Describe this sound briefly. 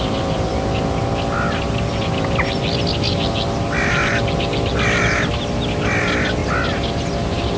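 Birds calling in the open.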